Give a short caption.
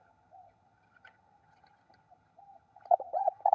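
Spotted dove cooing.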